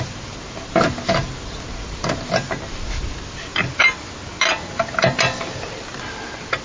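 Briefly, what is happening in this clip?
Steel wheel brace clicking and clinking against the lug nuts as they are fitted and spun onto the studs of an alloy wheel. The taps come at irregular intervals.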